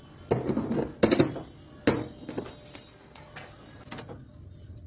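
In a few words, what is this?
file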